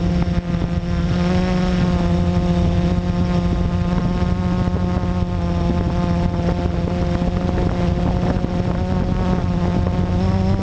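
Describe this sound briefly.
Blade 350QX quadcopter's four brushless motors and propellers buzzing in flight, heard close up from the drone's onboard camera.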